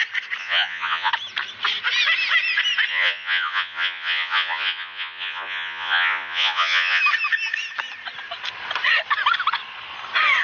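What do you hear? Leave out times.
A person laughing hard in long runs of quick, high-pitched bursts, broken by a few brief lulls.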